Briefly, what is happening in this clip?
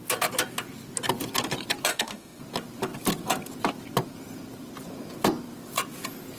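Irregular clicks, taps and knocks of a graphics card being handled and lined up against the expansion slot and metal chassis of an HP Z400 desktop, a few of them sharper than the rest.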